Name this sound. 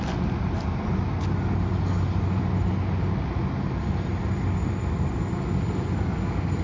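traffic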